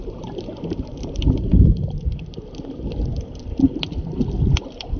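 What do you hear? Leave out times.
Sound recorded underwater while snorkeling.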